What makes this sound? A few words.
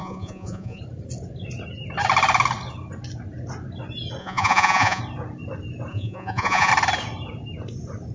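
crane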